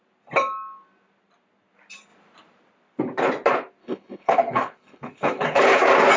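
Crockery and utensils being handled on a kitchen counter: a cup clinks once about half a second in and rings briefly, then a run of clattering and knocking that grows loudest near the end.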